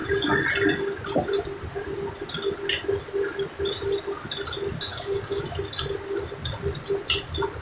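Batter-coated eggplant strips deep-frying in hot oil in a pan, bubbling with scattered crackling pops as a wooden spatula turns them.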